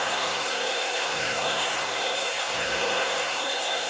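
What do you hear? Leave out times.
Revlon One-Step hot-air brush dryer running on the cool-shot setting: a steady rush of air with a steady motor whine, its bristles rubbing through the hair as it is brushed.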